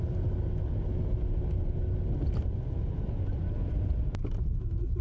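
Steady low rumble of a car's engine and tyres on the road, heard from inside the moving car. A single sharp click comes about four seconds in.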